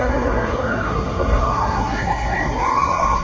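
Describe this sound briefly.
Fire engine sirens heard from inside the cab.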